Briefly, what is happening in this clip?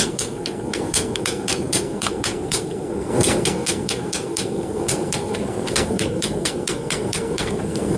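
Hand hammer forging hot leaf-spring steel on a cylindrical post anvil.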